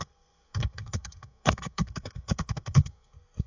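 Computer keyboard typing a short message: two key clicks just after the start, then a quick run of key presses lasting about two seconds.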